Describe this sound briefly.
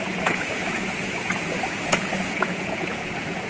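Shallow stream running steadily over rock, with scattered splashes and knocks as hands wash raw meat in the water.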